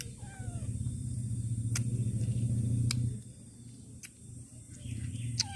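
A cat meowing twice: a faint falling meow about half a second in, and a louder falling meow just before the end. Underneath is a low steady hum with a few light clicks.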